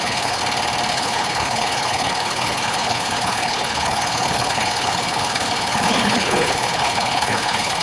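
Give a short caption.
Film projector running steadily, a continuous mechanical whir with a steady hum.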